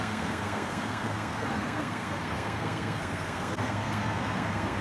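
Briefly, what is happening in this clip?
Steady city road traffic, a continuous rumble and hiss of passing vehicles.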